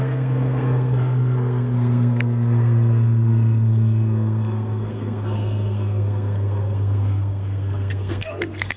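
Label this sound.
engine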